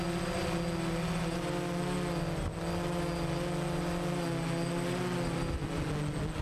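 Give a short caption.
DJI Phantom quadcopter's motors and propellers buzzing in flight, heard from the camera on board; the pitch of the buzz shifts up and down several times as the motors change speed.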